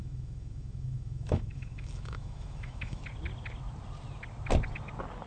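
Car door opened with a sharp click of the latch about a second in, then slammed shut near four and a half seconds in, the loudest sound. Light crunches of stepping out in between, over a steady low hum.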